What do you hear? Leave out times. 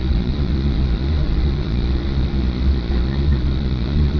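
Cabin noise inside a Boeing 737-800 taxiing after landing: its CFM56-7B engines at idle give a steady low rumble with a constant hum.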